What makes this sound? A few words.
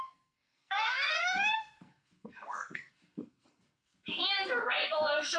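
interval timer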